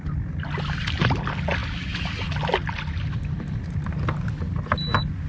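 A hooked crappie is fought and swung into a fishing boat: splashing and rod-and-line commotion for about two seconds, then a few light clicks and knocks, all over a steady low hum. There is a short high beep about four and a half seconds in.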